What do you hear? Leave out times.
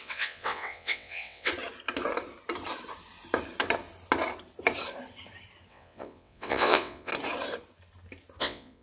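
A metal spoon stirring thick ground masala paste in an aluminium pressure cooker, irregular scrapes and clinks against the pot's sides and base.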